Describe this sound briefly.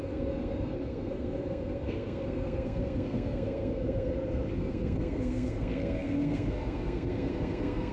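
BVG H01 U-Bahn train running, heard from inside the car.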